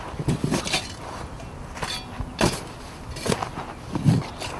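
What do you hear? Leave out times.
Digging in dirt: an irregular string of sharp chops and scrapes into soil, about nine strikes.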